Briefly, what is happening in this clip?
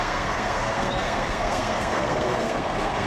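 Miniature garden-railway train running along its track through the plant display, a steady continuous running noise.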